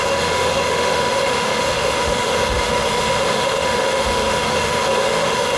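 Handheld hair dryer running steadily: a constant rush of blown air with a thin steady whine.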